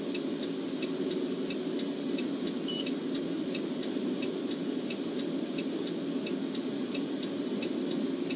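Steady hum on a police car's dashcam audio, with a light tick repeating evenly about twice a second.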